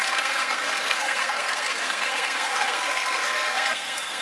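Audience applauding after a joke's punchline, easing off slightly near the end.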